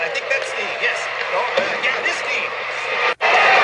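Hockey play-by-play commentary over arena background noise. The sound drops out for an instant a little over three seconds in and comes back louder.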